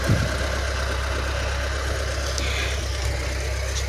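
Car engine idling: a steady low hum, with a soft thump just after the start.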